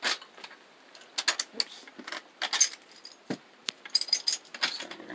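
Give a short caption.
A wrench and small metal bicycle parts clinking and jangling together as they are handled, with many quick, irregular metallic clicks.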